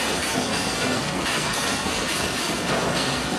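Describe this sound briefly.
Long freight train of oil tank wagons rolling past close by: a steady, loud noise of steel wheels running on the rails, with no let-up.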